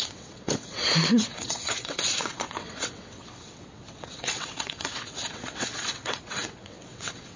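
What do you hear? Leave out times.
Plastic binder pouches and paper being handled: crinkling and rustling with scattered light clicks and taps.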